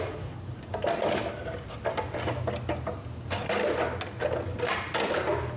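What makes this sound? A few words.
plastic engine cover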